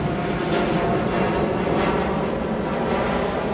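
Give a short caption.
Steady rushing noise of an aircraft flying over.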